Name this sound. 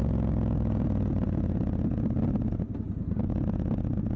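motorcycle engine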